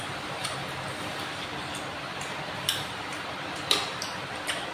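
Metal spoon and fork clicking against a plate while eating: scattered light, irregular clicks over faint room noise, with a sharper click about three seconds in and another a second later.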